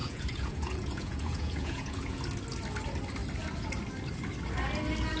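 Steady trickle of running water with small drips and splashes.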